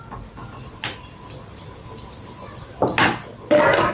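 A wooden spoon knocking and scraping against a frying pan and a glass baking dish as sauce is spooned out: a sharp knock about half a second in, a louder one about two and a half seconds in, then a short scrape.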